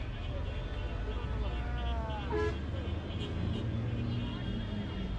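Busy roadside traffic: engines running with a steady low rumble, a short horn toot about two and a half seconds in, and voices in the background.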